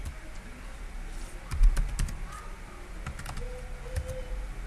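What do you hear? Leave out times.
Computer keyboard being typed slowly: a few separate, irregular key clicks as a command is entered.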